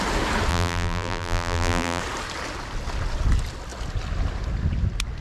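Wind buffeting the microphone over choppy water lapping against a concrete seawall, with one light click near the end.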